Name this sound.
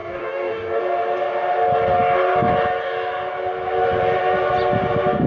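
steam whistle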